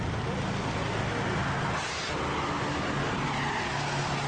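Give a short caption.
Vehicle engines running with steady road and traffic noise, a low engine hum throughout.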